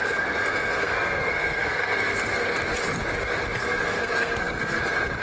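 Electric meat mincer running steadily with a constant motor whine while chunks of meat are fed in and ground into keema.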